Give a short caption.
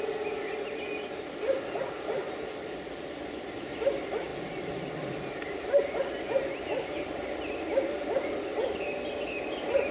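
Birds calling in open country: a low note repeated many times, with scattered higher chirps.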